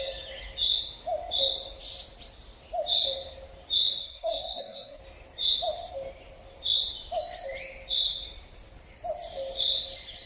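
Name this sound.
chaffinch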